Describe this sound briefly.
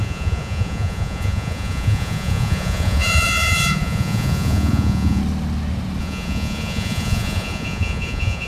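Vintage Fiat 500s driving past one after another, their small two-cylinder engines running, with car horns tooting.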